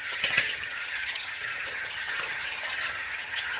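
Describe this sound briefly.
Tap water running steadily into a steel pan of cut yam pieces as hands stir and rinse them in the sink.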